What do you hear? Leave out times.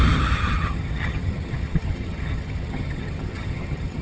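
Steady low rumble of wind on a helmet camera while cycling over cobblestones.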